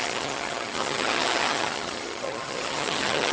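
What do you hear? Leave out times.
Water rushing and splashing along the bow of a moving sailboat as it cuts through the sea, with some wind. The sound is a steady wash.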